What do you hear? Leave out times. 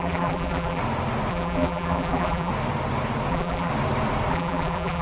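Circular sawmill running steadily, with the engine humming and steady whining tones.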